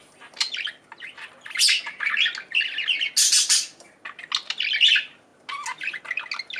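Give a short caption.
Budgerigars chirping and chattering: quick runs of short, high calls.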